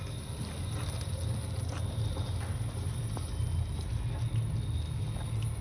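Small tracked robot vehicle driving over dirt and gravel: its DC drive motors and 3D-printed rubber tracks give a steady low rumble, with a thin steady high tone and scattered clicks.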